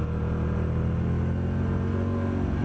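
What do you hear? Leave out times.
Hyosung GT125R's 125 cc V-twin engine pulling under way.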